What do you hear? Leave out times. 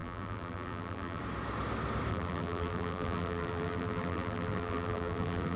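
Diesel engine of a Class 43 HST power car working under power as the train moves along the platform.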